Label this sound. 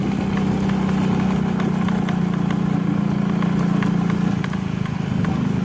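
motorcycle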